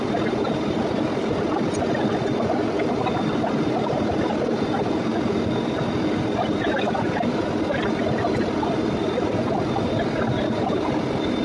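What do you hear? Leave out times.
Lucas model 41 horizontal boring mill running in its high speed range, its cutter working an aluminum part: a steady machine noise with many small crackles and a faint high steady tone.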